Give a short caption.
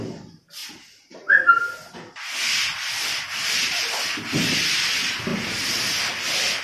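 A whiteboard being wiped clean: the eraser rubs across the board in quick back-and-forth strokes.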